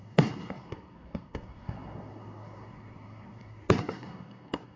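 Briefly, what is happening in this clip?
Aerial fireworks shells bursting.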